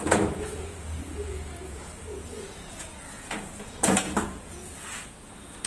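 Hard plastic knocks and clicks from the washing machine's top frame and panel parts being handled, a few separate strikes with the loudest about a third of a second in and about four seconds in.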